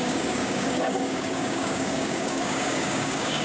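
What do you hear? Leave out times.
Many motorcycle engines running at once, a steady engine noise mixed with crowd chatter.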